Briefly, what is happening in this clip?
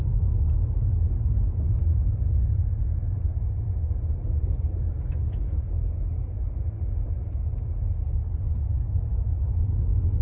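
A vehicle driving along a dirt lane, heard from inside the cab.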